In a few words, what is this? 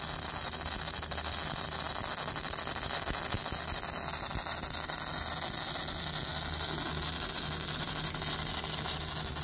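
MIG welder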